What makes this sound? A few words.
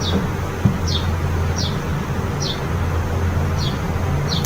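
animal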